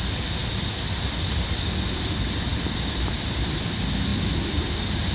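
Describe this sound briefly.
Steady, high-pitched chorus of insects, with a low rumble underneath and a few faint ticks.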